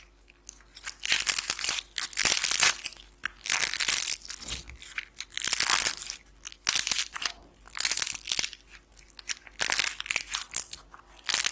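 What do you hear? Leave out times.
Clay churro model with a dried outer crust crackling and crunching as fingers squeeze, bend and tear it apart.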